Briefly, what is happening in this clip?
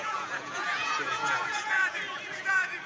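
Indistinct voices of spectators and players on a football pitch: chatter and calls with no clear words.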